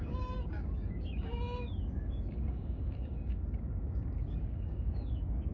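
Birds calling over a steady low rumble: two harsh calls, about half a second and one and a half seconds in, the second ending in a rising sweep, and a thin falling chirp near the end.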